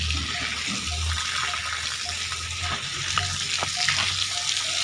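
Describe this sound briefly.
Steady hiss of running water.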